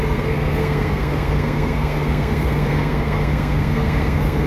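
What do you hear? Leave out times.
A Class 150 Sprinter diesel multiple unit heard from inside the carriage.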